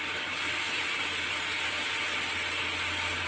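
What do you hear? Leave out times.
Spice paste sizzling in an aluminium kadai as it is fried down and stirred with a metal spatula.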